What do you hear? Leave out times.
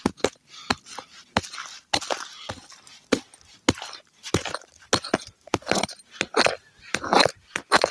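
Rock pick striking and prying at a packed dirt-and-rock wall to dig out an agate vein.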